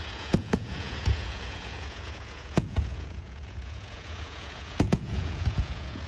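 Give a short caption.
Aerial firework shells bursting.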